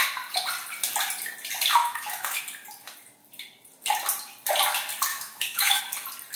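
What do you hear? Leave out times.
Water being splashed and swished about, in irregular splashy bursts broken by several brief pauses.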